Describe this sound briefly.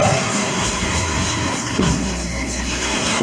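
Feed mill machinery running with a low hum that comes and goes, with a few short knocks and voices in the background.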